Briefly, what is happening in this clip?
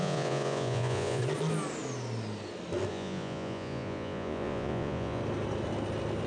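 Hot farm pulling tractor's engine at full throttle under load, its pitch climbing slowly.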